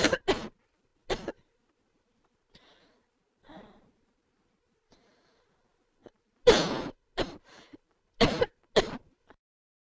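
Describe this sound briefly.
A person coughing hard in repeated fits of sudden, harsh coughs, some in quick pairs and runs: a violent coughing fit from the flu.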